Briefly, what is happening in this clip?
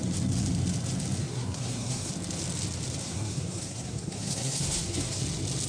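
Heavy rain pelting a car's windshield and body, heard from inside the moving car over the steady low rumble of the car and its tyres on the wet road.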